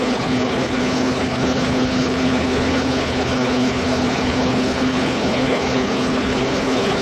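Steady mechanical hum with a constant low tone and hiss.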